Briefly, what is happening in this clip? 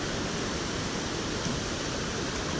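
Small mountain stream rushing over rocks in little cascades, a steady hiss of water.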